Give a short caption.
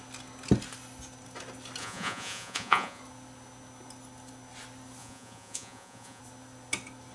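Irregular sharp clicks, taps and knocks of small plastic and metal parts being handled as a Technics RS-M275 cassette deck is taken apart, over a steady low hum.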